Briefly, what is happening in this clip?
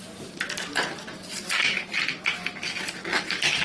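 A white bowl of water being handled, with small capsules dropped into it: a series of sharp clinks and knocks at irregular intervals.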